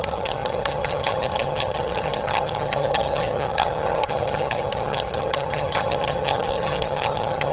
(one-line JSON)
{"title": "Montreal: Lachine Canal: Charlevoix bridge - Lachine Canal: Charlevoix bridge", "date": "2002-01-28", "description": "Constructed from ambience recorded on the Charlevoix bridge over the canal east of the Atwater market. Car tires against the textured metal surface of the bridge produce this distinctive thrum, which are looped to enhance the existing rhythms of traffic. It was a cold dry day, with ice underfoot on the empty cycle path up to the bridge.", "latitude": "45.48", "longitude": "-73.57", "altitude": "12", "timezone": "America/Montreal"}